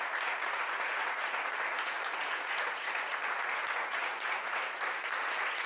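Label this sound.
applause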